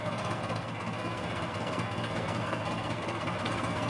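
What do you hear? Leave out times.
BR Class 14 diesel-hydraulic locomotive D9526, its Paxman six-cylinder diesel engine ticking over steadily while the loco stands at the platform.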